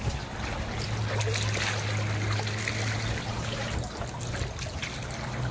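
Boat engine running steadily with a low, even hum; water laps faintly beneath it.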